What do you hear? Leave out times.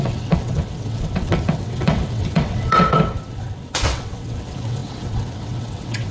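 Black spoon scraping and knocking against a glass baking dish as chopped red potatoes are tossed.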